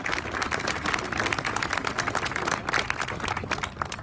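A crowd applauding, many hands clapping unevenly, the clapping thinning out near the end.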